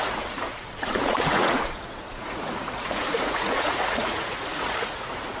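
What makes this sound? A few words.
ocean waves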